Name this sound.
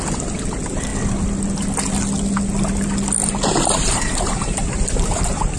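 fishing reel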